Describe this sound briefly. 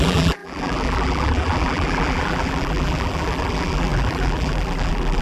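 Steady road traffic noise from cars driving along a city street.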